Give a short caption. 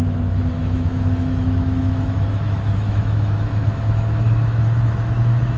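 The GE CF6 turbofan engines of a Boeing 767-300ER running on the ground: a steady low rumble with droning tones that slowly shift in pitch.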